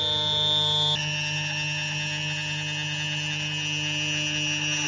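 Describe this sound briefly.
CNC router spindle whining steadily as a small end mill cuts aluminium plate.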